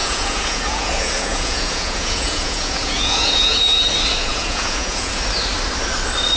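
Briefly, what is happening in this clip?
Outdoor ambience: a steady background hiss with scattered bird calls, short high whistled notes and chirps.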